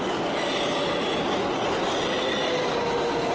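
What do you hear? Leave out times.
New York City 7-line subway train running into an underground station: a steady loud rumble and rattle of wheels on rail.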